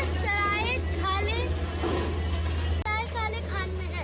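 Steady low rumble of road traffic under a young girl's voice speaking in short phrases.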